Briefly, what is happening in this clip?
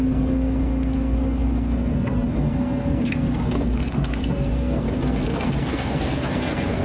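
Kobelco hydraulic excavator's diesel engine running steadily under load, heard from the cab, with scattered scraping and clattering of rock and sand as the bucket digs and dumps its load.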